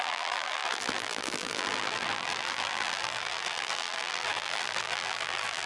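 Ballpark crowd cheering a home run, with a quick run of sharp cracks about a second in.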